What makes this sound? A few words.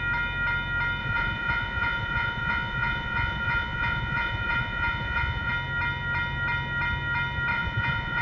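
crossing bell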